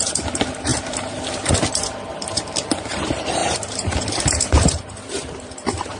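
Cardboard shipping box being handled: crackling and rustling of cardboard and packing tape with many small sharp clicks, and two louder knocks, about one and a half and four and a half seconds in.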